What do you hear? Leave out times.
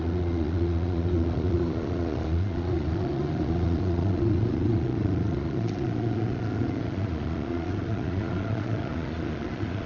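Heavy construction machinery engine running steadily with a constant low drone.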